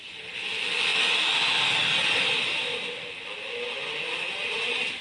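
Corded electric drill running under load as it bores into the aluminium frame of a sliding window. It starts about half a second in, is loudest about one and a half seconds in, and stops just before the end.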